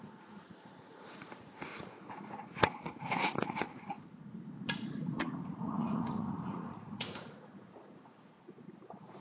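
Hand-cranked Rotafix 88 stencil duplicator turning over, its rollers and drum clicking and knocking, with a rolling rumble that swells about halfway through and fades near the end.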